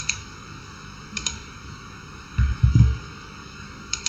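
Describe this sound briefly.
Computer mouse clicking about half a dozen times, mostly in quick pairs, with a few dull low thumps in between.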